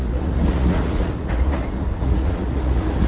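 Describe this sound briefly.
Tatra T3 tram heard from inside the passenger car as it picks up speed and runs along the track: a steady low rumble of wheels and running gear, with frequent clicks and knocks from the rails and joints.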